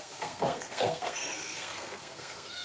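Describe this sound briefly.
Cardboard shoebox being opened and handled: a few sharp knocks of the lid and box, with rustling of the paper around the shoes in between.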